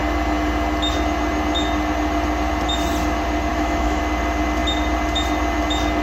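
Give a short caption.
Anycubic 3D printer humming steadily.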